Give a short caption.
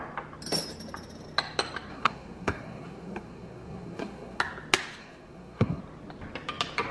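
Kitchen counter sounds while coffee is made: a scattered series of clinks and knocks of a ceramic mug and utensils, over a faint low steady hum.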